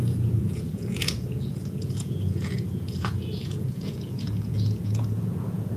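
A cat chewing corn kernels: a run of short crunching clicks, over a steady low hum.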